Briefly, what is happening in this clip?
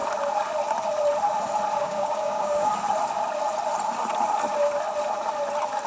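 Sailboat running downwind under spinnaker: water rushing along the hull, with a steady wavering hum and a few faint knocks from the boat.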